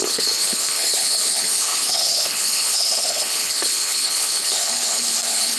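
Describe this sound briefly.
Small high-speed rotary tool with a sanding drum grinding casting flaws out of an aluminium cylinder head's exhaust port, a steady whine that wavers as it bears on the metal.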